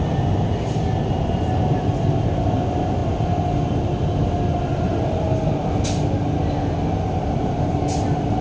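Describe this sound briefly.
Guangzhou Metro Line 18 train heard from inside the car: a steady rumble of running gear on the track, with the whine of the electric traction motors gliding slowly down in pitch as the train slows for the station.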